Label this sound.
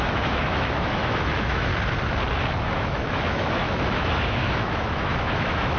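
wind noise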